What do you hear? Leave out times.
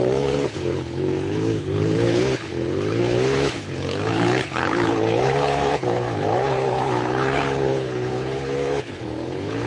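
Off-road UTV engine revving hard.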